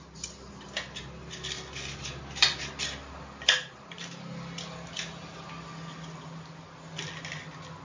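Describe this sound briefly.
Stainless-steel dishes clinking and clattering as food is served: a steel bowl used as a lid is lifted off a steel pot and bowls are handled and set down.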